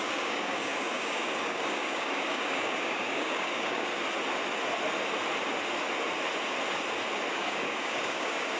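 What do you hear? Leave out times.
Iguazu Falls' cascades pouring over the cliff, a loud, steady rushing of falling water with no breaks.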